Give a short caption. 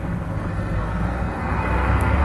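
Street traffic: two cars pass close by, each a swell of tyre and engine noise that rises and falls away.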